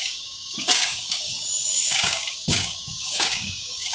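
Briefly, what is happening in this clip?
Plastic bag rustling and cardboard box handling, with a scatter of short knocks and scrapes as a circular saw is bagged and packed, over a steady hiss.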